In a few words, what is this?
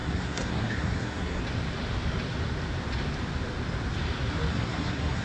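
workshop ambience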